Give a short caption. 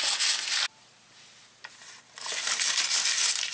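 A sheet of paper being crumpled, in two bursts of crinkling.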